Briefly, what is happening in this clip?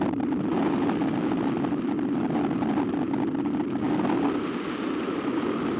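Steady rush of airflow over the microphone of a camera mounted on a hang glider in flight, a loud rumbling hiss that does not let up.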